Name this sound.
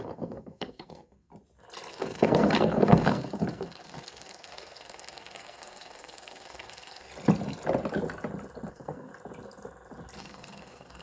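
toy sink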